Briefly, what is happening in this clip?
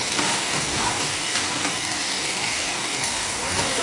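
Steady hissing machine noise from a Wood-Mizer WM4500 industrial band sawmill running.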